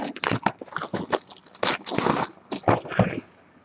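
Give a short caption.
Hands handling and opening a cardboard Bowman baseball card box: irregular bursts of crackling, crunching and scraping of cardboard and wrapper, with short pauses between them.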